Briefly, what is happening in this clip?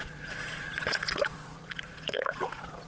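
Water splashing and sloshing as a hand lowers a small bass back into the lake.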